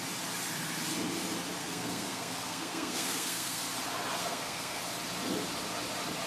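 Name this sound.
pressure washer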